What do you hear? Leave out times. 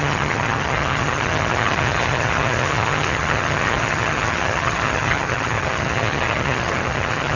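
Lighted fountain's water jets splashing steadily into the basin, a continuous rushing sound.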